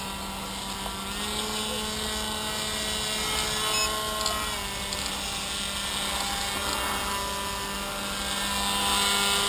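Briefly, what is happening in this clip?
Electric motor and propeller of a radio-controlled paramotor model (Hacker paramotor unit) buzzing steadily in flight, its pitch stepping up and down with throttle changes.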